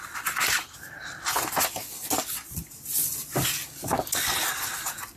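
Sheets of patterned scrapbook paper rustling and sliding as they are handled and flipped over by hand, with several short crackles and a longer swish between about three and five seconds in.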